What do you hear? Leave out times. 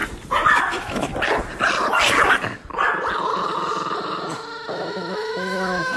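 Small dogs vocalizing in quick succession: short yips, barks and growls.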